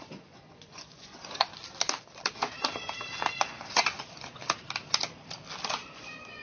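Hard plastic lure packs being handled in a cardboard box: irregular sharp clicks and taps of plastic. A brief high-pitched squeak comes about two and a half seconds in and again near the end.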